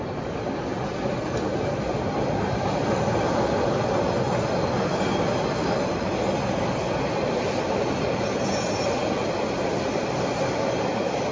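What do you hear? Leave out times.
MBTA Orange Line subway train passing on the far track, its wheels rumbling on the rails.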